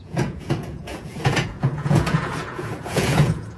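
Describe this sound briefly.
Irregular knocks, clatter and scraping of sheet-metal blower parts being handled while a replacement ECM blower motor is fitted into the blower housing.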